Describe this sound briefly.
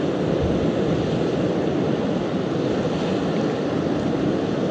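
Steady wash of sea surf on a rocky shore, mixed with wind.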